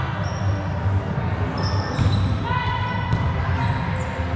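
Volleyball game noise echoing in a gym: ball thumps, a few sharp impacts and short high squeaks of shoes on the court floor, with voices in the background.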